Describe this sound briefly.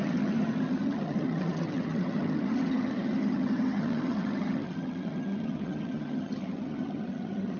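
Scania N113CRB city bus's rear-mounted six-cylinder diesel engine running under way, heard from inside the passenger cabin.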